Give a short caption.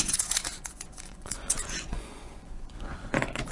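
A small plastic packet of tiny model screws being cut open with a craft knife, with crinkling and a run of small clicks and taps as the screws are tipped out onto a cutting mat.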